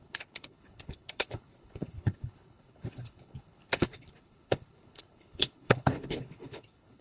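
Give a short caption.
Clicks, knocks and scraping from a Hapstone T1 clamp-type knife sharpening jig and a steel chef's knife being handled.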